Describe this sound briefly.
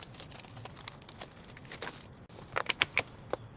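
Thin clear plastic lid of a takeaway food bowl crinkling and clicking as it is pried off.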